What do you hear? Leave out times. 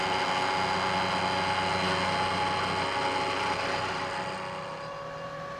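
End mill on a manual milling machine taking roughing cuts about 1/8 inch deep in an aluminum bracket: steady spindle whine and cutting noise as the chips fly.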